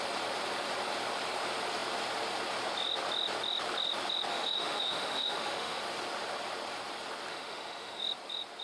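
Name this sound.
insect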